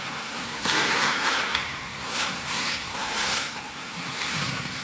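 Rustling and handling noise from altar vessels (chalice and paten) being moved and wiped with a cloth, with a couple of small knocks near the start and near the end.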